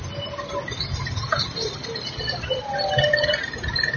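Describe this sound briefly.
Ride-on miniature railway train rolling along its track, with steady high-pitched ringing tones over the running noise.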